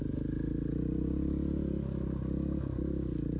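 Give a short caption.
KTM 500 enduro dirt bike's single-cylinder four-stroke engine running under load on a rough trail. The throttle is rolled off and back on several times, so the engine note dips briefly and picks up again.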